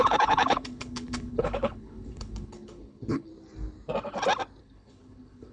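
Domestic goose calling close to the microphone: a loud honk just after the start, a shorter one about one and a half seconds in, and another about four seconds in, with a few sharp clicks in between.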